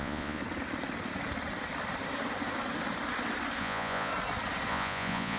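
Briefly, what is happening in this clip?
Sikorsky S-64 Skycrane (Erickson Air-Crane) heavy-lift helicopter flying low and passing overhead. Steady, loud rotor and engine noise with a constant high whine.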